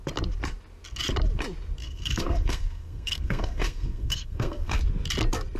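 Vurtego air-spring pogo stick bouncing on asphalt: a quick, uneven run of sharp clacks and thuds as it lands, over a low rumble, dying down near the end.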